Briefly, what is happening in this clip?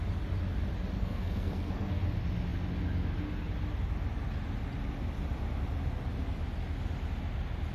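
A car engine idling with a steady low rumble.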